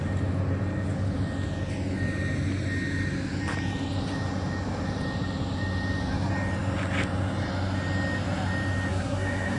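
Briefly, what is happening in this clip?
Amphibious excavator with a Komatsu PC200 upper: its diesel engine running steadily while a warning alarm beeps in an even on-off pattern.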